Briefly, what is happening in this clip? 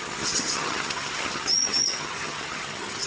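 Woodland birdsong: short, high chirps and calls from several small birds, scattered throughout over a steady hiss of running water.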